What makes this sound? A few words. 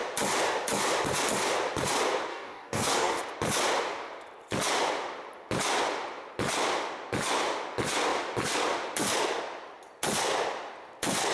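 shotgun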